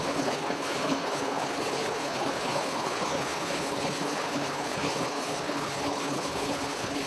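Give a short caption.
Navy Seahawk helicopter's turbine engines and rotor running as it lifts off from a carrier flight deck: a steady loud rush with a constant multi-tone hum.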